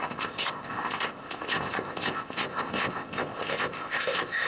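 Knife slicing onion against a wooden cutting board: a steady run of sharp knocks, about three or four a second.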